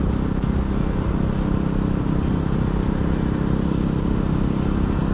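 KTM Duke motorcycle engine running steadily at cruising speed, heard from the rider's seat, with wind and road noise mixed in.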